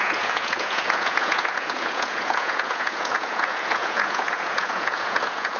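Audience applauding: sustained clapping from a seated audience that begins right away and cuts off abruptly near the end.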